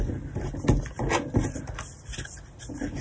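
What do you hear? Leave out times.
Notebook paper being folded and creased by hand: faint, irregular crinkles, rustles and small taps as fingers press and push a fold into place.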